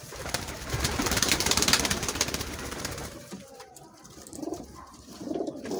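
Domestic pigeons cooing in their loft, their low rolling coos coming in the second half. In the first half a louder rustling, scuffling noise covers them.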